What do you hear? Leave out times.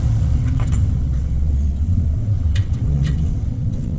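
A motor running with a loud, steady low rumble, having spun up just before, with a few light metallic clicks and taps over it.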